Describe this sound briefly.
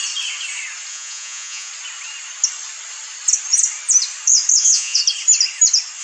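Saffron finch singing.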